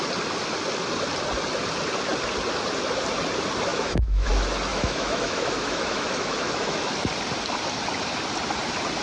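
Shallow creek water running over rocks, a steady rush. About three and a half seconds in there is one sharp knock with a brief low rumble after it.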